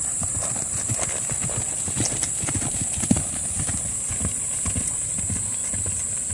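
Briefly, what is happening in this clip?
Hoofbeats of two horses trotting on grass, a young Gypsy colt moving beside a ridden horse: a run of uneven dull thuds.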